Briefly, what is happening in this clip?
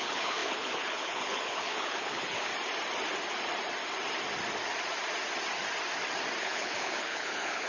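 Waterfall with a single drop of about 64 m falling into its plunge pool, and its rocky stream running below: a steady, dense rush of water.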